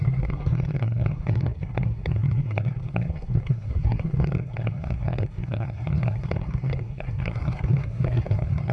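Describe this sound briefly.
Steady low rumble of wind and rushing water as a Prindle 16 catamaran sails, with hiss and splashing of spray off the hulls.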